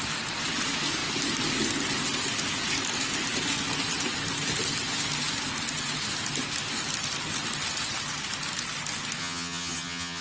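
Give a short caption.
Model trains running on the layout: a steady rushing rattle of wheels on the track, with faint fine clicks and a low hum under it.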